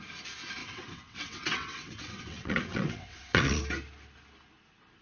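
A hollow red steel tank being handled on a wooden workbench: it scrapes and clatters as it is rolled and tipped upright. About three and a half seconds in it knocks loudly, and its body rings briefly.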